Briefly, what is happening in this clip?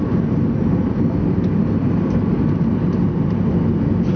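Cabin noise of a 200 series Shinkansen running at speed, heard inside the passenger car: a steady, even rumble of wheels on rail and rushing air, with two faint ticks.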